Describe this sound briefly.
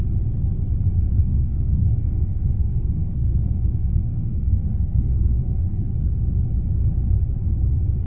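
Steady low rumble of road and engine noise inside a moving taxi's cabin.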